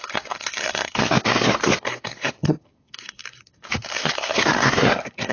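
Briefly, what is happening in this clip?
Foil wrappers of 2016 Contenders football card packs being torn open and crinkled, one pack after another.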